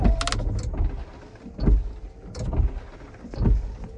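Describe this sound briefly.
Semi truck's windshield wipers running.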